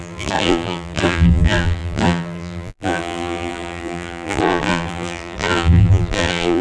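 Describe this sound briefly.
A steel spoon stirring chicken through thick, wet masala in an aluminium pot, mixing in the salt: irregular squelching, sloshing strokes with sharp clinks and scrapes of the spoon against the pot.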